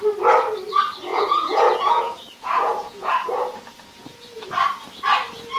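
A run of about a dozen short animal calls in quick, uneven succession, each a fraction of a second long.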